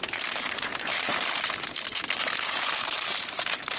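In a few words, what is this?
camping stove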